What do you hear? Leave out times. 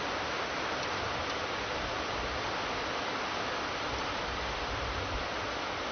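Heavy rain falling steadily: a constant, even hiss with no breaks.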